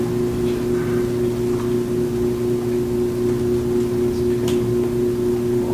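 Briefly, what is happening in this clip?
Steady low hum of a few even pitched tones, with a faint click or two.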